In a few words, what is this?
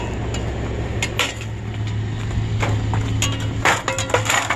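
scrap metal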